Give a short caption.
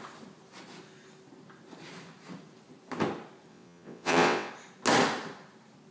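Hollow knocks of hard shoes striking a moulded plastic toy sandbox as a toddler clambers about in it: five separate knocks.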